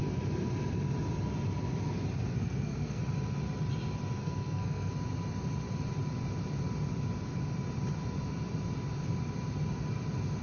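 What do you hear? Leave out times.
Turboprop airliner's engine and propeller drone heard from inside the passenger cabin during the descent to land: a steady, loud low hum with a thin, steady whine above it.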